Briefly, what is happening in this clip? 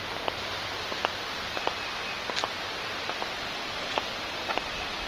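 Steady rushing hiss of a flooded river running fast beneath a bridge, with a scattering of small sharp clicks over it.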